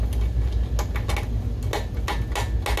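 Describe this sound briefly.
Irregular sharp clicks and taps of a small screwdriver and plastic parts as the lamp module is seated and screwed down in a DLP projector's lamp bay, over a steady low hum.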